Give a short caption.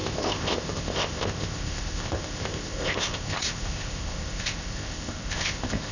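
Light, irregular clicks and ticks of a screwdriver working the terminal screws of a Renogy Rover MPPT charge controller as solar panel wires are fitted and handled, over a faint steady low hum.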